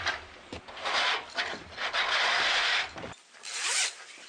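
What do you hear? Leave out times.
Mosquito-net curtains on a gazebo being drawn along their rail: repeated rasping swishes of mesh fabric and its hangers sliding.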